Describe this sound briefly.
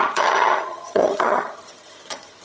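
Claw hammer striking a steel corner chisel, chopping the rounded corner of a routed recess in a plywood bench top square. Sharp blows with a short ring: a few loud strikes early, lighter taps between.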